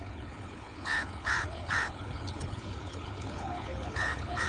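Crow cawing: three short harsh caws, then three more about three seconds later, over a low steady rumble.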